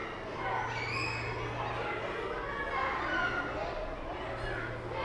Pl. des Écoles, Aix-les-Bains, France - C'est la récrée!
La cour de récréation de l'école du Centre en pleine effervescence, bientôt les vacances.